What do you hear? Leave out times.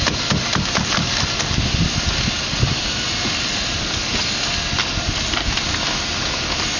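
Gas-fired shrink-wrap heat gun running with a steady loud hiss as it heats and welds 180-micron shrink film around the perimeter band.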